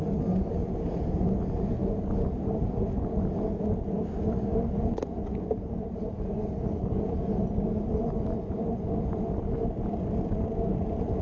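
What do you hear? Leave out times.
Steady rumble of a mountain bike ridden at race speed, its tyres running over grass and pavement, heard through an action camera riding along on the bike or rider.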